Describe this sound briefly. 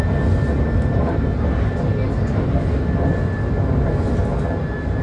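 Light rail tram heard from inside the car: a steady rumble from the running gear, with an electric motor whine that dips slightly.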